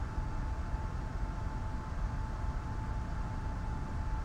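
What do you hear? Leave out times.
Steady hiss and low rumble from an open microphone line in a video call, with a constant thin tone running through it.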